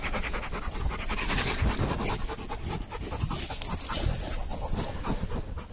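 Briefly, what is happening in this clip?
A dog panting close by, in quick repeated breaths.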